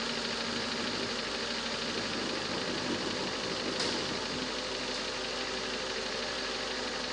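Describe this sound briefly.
Mercedes-Benz CLS500's 5.0-litre V8 engine running, idling steadily.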